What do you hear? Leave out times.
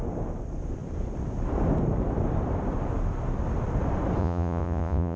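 Wind from a paraglider's flight buffeting the microphone of a pole-mounted action camera.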